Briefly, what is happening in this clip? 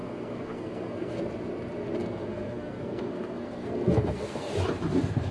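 A steady low mechanical hum.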